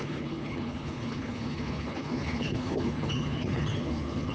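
Heavy equipment engine running steadily while the bigger auger bit is being fitted back on, with a few sharp metal clanks about three seconds in.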